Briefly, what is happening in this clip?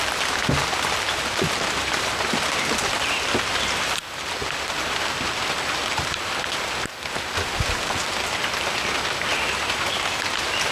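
Steady rain falling on dense foliage, with louder single drops now and then.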